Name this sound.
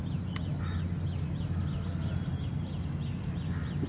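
bird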